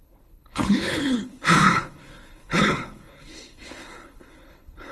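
A man gasping and breathing hard: three loud gasping breaths, the first with a voiced catch, then quieter panting breaths about every half second.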